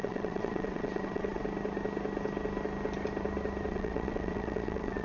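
A steady machine hum and buzz with a fast, even pulse and a high whine that drops slightly in pitch near the end.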